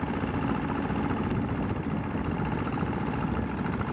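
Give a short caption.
Construction machinery's engine running steadily, without a break.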